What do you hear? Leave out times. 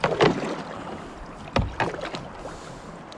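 Kayak paddle strokes: the blades dipping and splashing in the water and dripping, with scattered light knocks.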